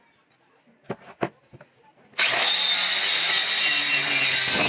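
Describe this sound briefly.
Handheld electric circular saw cutting through a hardwood leg blank in two loud cuts.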